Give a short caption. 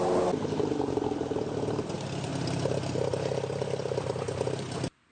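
Outboard motor with a water-jet unit running steadily, driving an inflatable boat along the river.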